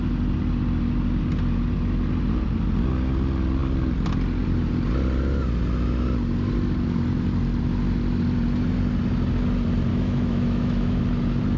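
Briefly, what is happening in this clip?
Motorcycle engine running at a steady cruising speed over a heavy low rumble, its note holding one pitch.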